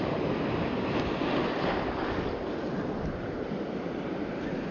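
Surf washing and breaking around the legs of a wading angler, with wind buffeting the microphone: a loud, steady rush of noise.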